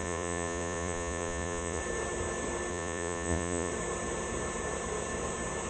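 Steady electric motor hum and whine of a kitchen appliance, unchanging throughout, with a single light knock just before three and a half seconds in.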